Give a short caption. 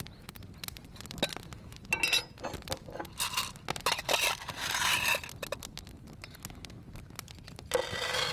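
Wood campfire crackling throughout, with a run of louder clinks and rattles of metal camp gear: a copper scoop and a steel cup.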